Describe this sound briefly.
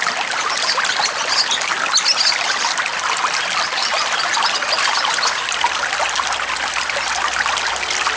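Shallow river water trickling and bubbling close to the microphone, a steady wash dense with small crackles and splashes.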